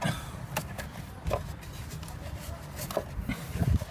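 Scattered knocks and clicks of plastic as a new panel air filter is worked by hand into a car's plastic air filter box, with a heavier thump near the end.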